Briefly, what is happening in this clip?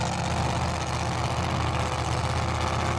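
Supercharged engines of AA/S gasser drag cars idling steadily while the cars roll toward the starting line.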